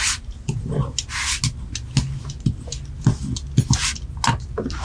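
A small hand tool rubbed firmly along folded cotton fabric on a cutting mat to press in a crease: short scraping swishes mixed with scattered sharp clicks and taps.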